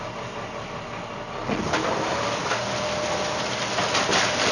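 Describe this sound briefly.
Rear-loading garbage truck running.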